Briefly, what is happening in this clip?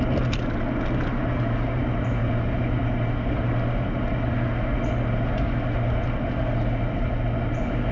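Steady low hum and rolling noise of a vehicle moving along a street at an even speed, with a few faint clicks.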